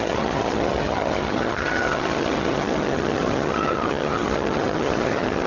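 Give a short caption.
Sea surf breaking and washing up the beach.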